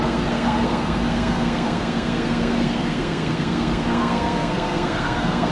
Soundscapes > Urban
250806 192901 PH Travelling in MRT through Manila
Traveling in MRT. (metro rail transit) through Manila (binaural, please use headset for 3D effects). I made this binaural recording while travelling in MRT (metro rail transit) through Manila (Philippines), from North Avenue station to Taft Avenue station. First, I’m waiting the train on the platform, and when it arrives, I come in. Then, one can hear passengers chatting, the doors of the train opening and closing, the buzzer when the doors close, voices announcements, and more. At the end of the file, I exit from the train. Recorded in August 2025 with a Zoom H5studio and Immersive Soundscapes EarSight Binaural microphones. Fade in/out and high pass filter at 60Hz -6dB/oct applied in Audacity. (If you want to use this sound as a mono audio file, you may have to delete one channel to avoid phase issues).
station, MRT, people, field-recording, train, Manila, kids, announcements, atmosphere, binaural, passengers, buzzer, platform, noise, women, ambience, Philippines, soundscape, doors, public-transportation, horn, voices, children, noisy, men